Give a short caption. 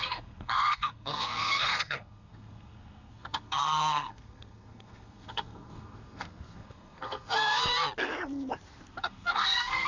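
Two domestic geese honking repeatedly in quick bouts, calling at a person they treat as an intruder on their territory.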